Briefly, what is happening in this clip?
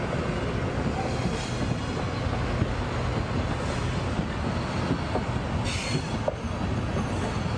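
Railway train rolling past close by: loud, steady wheel-on-rail noise with scattered clicks.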